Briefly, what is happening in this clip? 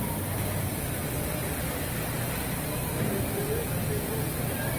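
Indistinct background chatter of many people over a steady low hum and a constant high hiss.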